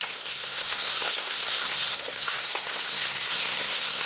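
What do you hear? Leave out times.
Two whole fish deep-frying in hot oil in a wok: a steady sizzling hiss thick with small pops and crackles.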